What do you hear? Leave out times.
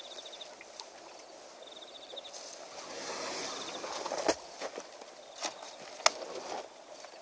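African bush elephant tearing up and chewing dry grass close to the microphone: rustling and crunching.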